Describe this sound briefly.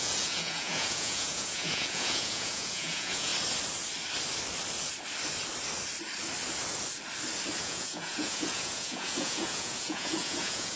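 Industrial steam saddle-tank locomotive working in the yard.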